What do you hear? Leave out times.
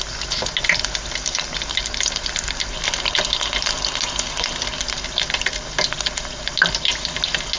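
A frozen loempia deep-frying in the hot oil of an electric deep fryer.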